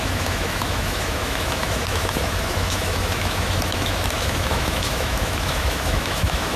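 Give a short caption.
Steady rain with scattered drop ticks.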